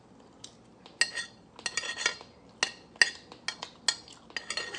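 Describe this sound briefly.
Metal spoon scraping and clinking against a bowl in quick, irregular strokes, scooping up the last of the rice.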